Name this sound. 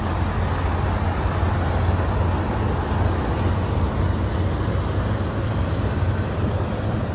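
truck engine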